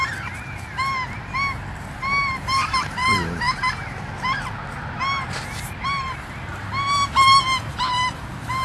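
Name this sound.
magpie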